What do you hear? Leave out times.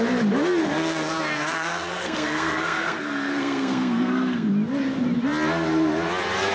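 Suzuki K6 GSX-R1000 inline-four motorcycle engine in a Fiat 500 slalom car, revving hard through the gears and on and off the throttle. Its pitch rises and falls over and over.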